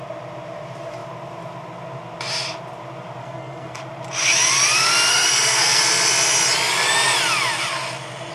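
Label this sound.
cordless drill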